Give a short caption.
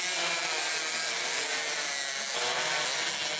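A pack of small race motorcycles all running hard at once: many high-revving engines overlapping, their pitch rising and falling as the riders accelerate and shift.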